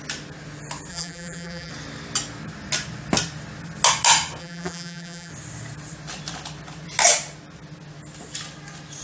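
Plastic toy food and toy dishes being handled on a table: scattered light clacks and taps, with a couple of louder knocks about four seconds in and another about seven seconds in, over a faint steady hum.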